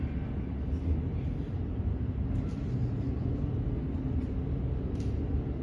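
A low, steady rumble with a few faint clicks.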